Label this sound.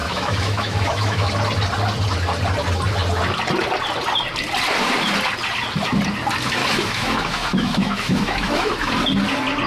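birds, water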